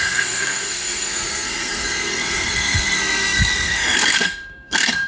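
Cordless drill driving a screw to fix a fence rail bracket to a post. There is a steady whine for about four seconds that drops in pitch as the screw seats, then two short, loud bursts.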